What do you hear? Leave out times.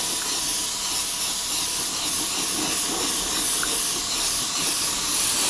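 A gravity-feed mini spray gun hisses steadily as compressed air atomises a coat of 2K lacquer.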